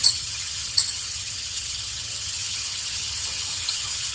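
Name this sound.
sizzling meat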